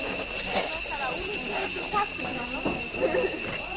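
A group of girls' voices calling and chattering outdoors, with short rising and falling cries, over a steady high-pitched tone.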